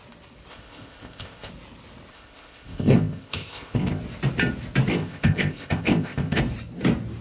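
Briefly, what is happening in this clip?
Metal ladle clanking against a large wok while stir-frying fried rice.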